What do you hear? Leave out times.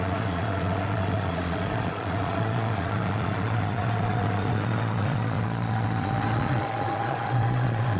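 Monster-truck tour vehicle's engine and drivetrain running steadily under way, heard from the open-sided passenger deck: a loud low drone with a thin whine that wavers slightly in pitch.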